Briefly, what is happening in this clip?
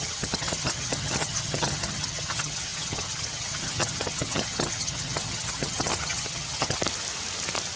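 Steady rain falling on forest leaves, a continuous hiss with many individual drops ticking sharply.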